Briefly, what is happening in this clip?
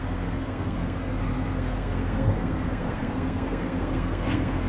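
Steady hum and hiss of workshop room noise.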